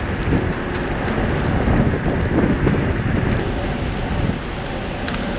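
Wind rushing over the microphone mixed with tyre rolling noise while riding an e-mountain bike at speed.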